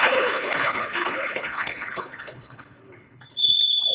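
Spectators and players cheering and calling out after a point, fading away over the first couple of seconds. Near the end a referee's whistle blows one sharp, steady high note, starting suddenly and loud, the signal for the next serve.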